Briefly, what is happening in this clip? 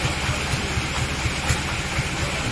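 Sawmill engine running steadily at idle with a fast, even low pulse. The saw is not cutting.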